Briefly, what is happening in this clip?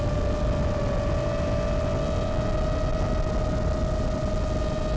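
Steady high-pitched hum of a Flywoo Explorer LR micro long-range quadcopter's brushless motors and propellers in cruise, one held tone edging slightly up in pitch over a hiss of wind and noise.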